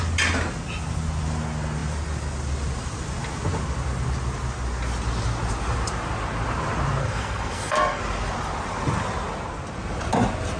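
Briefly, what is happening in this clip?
Metal clanks and knocks from the exhaust pipework under a 1991 Cadillac Fleetwood as it is handled and repositioned with tools, with two sharp metallic clanks that ring briefly.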